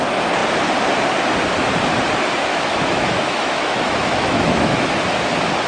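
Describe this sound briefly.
Ocean surf breaking on a sandy beach: a continuous rush of waves that swells and eases a little as each line of breakers comes in.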